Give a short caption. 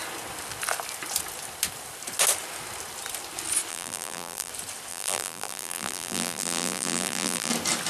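Hot sodium silicate mix sizzling and crackling in a steel saucepan as silica gel beads dissolve in it, stirred with a wooden spoon.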